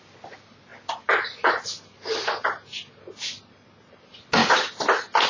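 Short clicks and knocks of a table tennis ball being bounced and handled between points, in a small hall, with a cluster of louder knocks near the end.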